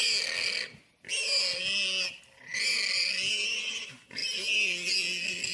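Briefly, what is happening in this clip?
Warthog squealing in distress as a leopard holds onto it.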